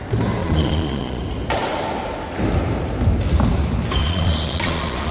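Badminton rackets striking the shuttlecock during a doubles rally, sharp smacks a second or more apart, echoing in a large sports hall. Short high squeaks of court shoes and footsteps on the court floor come between the hits.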